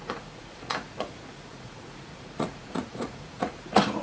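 Light, irregularly spaced clicks and taps, about eight in four seconds, as a pencil and rule are handled against a model station's canopy roof while measuring and marking.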